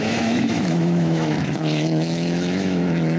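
Rally car engine revving hard as the car passes on a dirt stage. The pitch climbs under acceleration and dips briefly about a half and one and a half seconds in, at the gear changes.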